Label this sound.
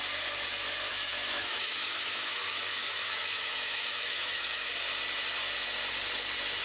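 jigsaw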